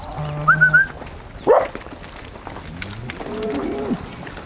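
Herd of Holstein dairy cows being driven along a lane, with low lowing calls from the cows and short bird chirps over them. One short, loud rising call just before two seconds in stands out above the rest.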